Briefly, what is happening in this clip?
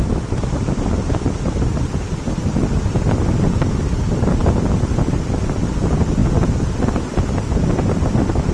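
Large waterfall pouring heavily onto rocks: a loud, steady rushing roar.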